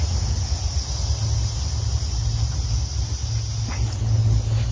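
Steady low background hum with a faint, steady high-pitched hiss above it: the ambient noise of the workspace, with no work sound standing out.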